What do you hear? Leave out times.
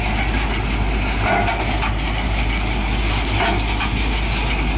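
Punni Grain Cruiser combine harvester running: a steady engine drone with a low hum, scattered knocks and crackles from the machinery.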